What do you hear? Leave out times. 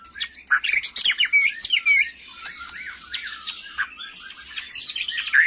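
White-rumped shama (murai batu) singing in an agitated, worked-up state: fast, varied phrases of rapid up-and-down whistled notes, broken by a few short pauses.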